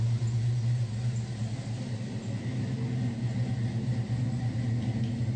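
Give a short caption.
1969 Ford Mustang's engine idling steadily, a low, even, mean-sounding exhaust note, freshly started.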